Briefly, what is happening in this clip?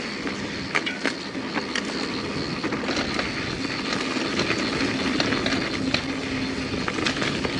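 Mountain bike riding fast down a dirt trail: tyres rolling and rumbling over the dirt, the bike rattling over roots and rocks, with a few sharper knocks from hard bumps late in the run.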